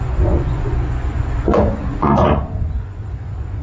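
Two knocks from the truck's exhaust hanger and pipe being handled: a short sharp one a little under halfway through, then a louder, slightly longer clunk about half a second later, over a steady low hum.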